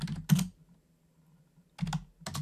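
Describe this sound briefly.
Typing on a computer keyboard: clusters of quick keystrokes in several short runs, with pauses between.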